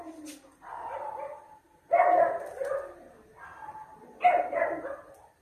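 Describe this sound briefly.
A dog barking repeatedly, in a string of separate short barks.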